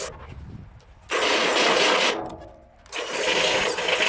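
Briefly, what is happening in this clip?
Cordless drill with a step drill bit boring holes through the side of a barrel.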